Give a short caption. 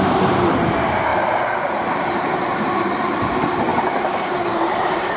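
A Class 66 diesel-electric locomotive, with an EMD two-stroke V12 engine, passes slowly at the head of a container freight train.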